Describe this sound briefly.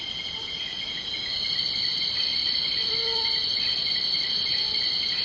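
Night insect chorus: crickets trilling steadily.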